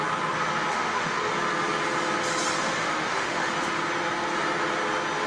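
Pulley-type steel wire drawing machines running: a loud, steady machine drone with several constant tones, and a short hiss about two and a half seconds in.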